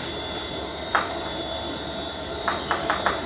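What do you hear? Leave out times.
Computer keyboard keys being pressed: a few separate clicks.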